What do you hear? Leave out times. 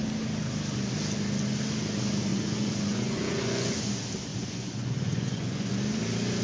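Pickup truck engine revving hard as the truck churns through deep mud, its pitch climbing and dropping several times over a steady rush of noise.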